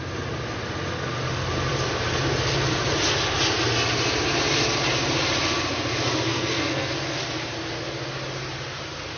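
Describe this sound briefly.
A commuter train passes with a steady rumble of engine and wheels.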